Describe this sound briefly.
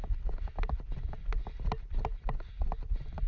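A body- or bike-mounted camera jolting along a dirt forest trail at speed: rapid, irregular knocks and rattles over a steady low rumble.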